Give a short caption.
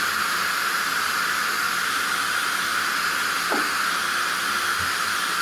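A steady, even hiss.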